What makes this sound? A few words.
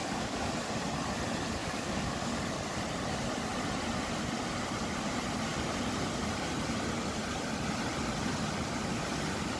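stream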